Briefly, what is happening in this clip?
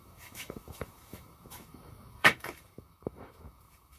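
Cloth rustling and scattered small clicks and knocks as a pile of clothes is handled and sorted.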